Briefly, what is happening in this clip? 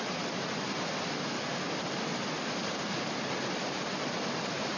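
Waterfall in flood, a heavy volume of water falling down a rock cliff with a steady rushing noise.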